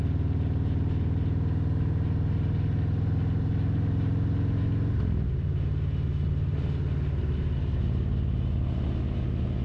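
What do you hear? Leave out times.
2022 Harley-Davidson Road Glide Special's Milwaukee-Eight 114 V-twin running under way through a Vance & Hines Power Duals header and Cobra Neighbor Hater slip-on mufflers.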